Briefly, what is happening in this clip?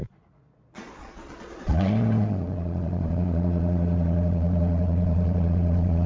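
The 2017 Camaro SS's 6.2-litre LT1 V8 starts.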